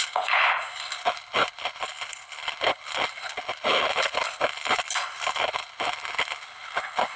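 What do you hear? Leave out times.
Wooden frame pieces and small hand tools being handled on a workbench: scattered sharp knocks and clicks with some rubbing between them.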